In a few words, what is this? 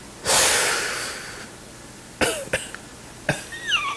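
cough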